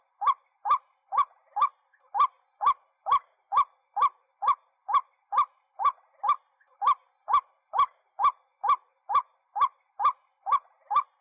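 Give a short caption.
White-breasted waterhen calling.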